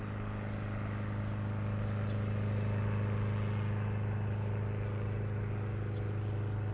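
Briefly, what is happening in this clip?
Propeller engine of a Bagalini Colombo homebuilt light aircraft droning in flight, a steady hum that grows gradually louder as it comes closer.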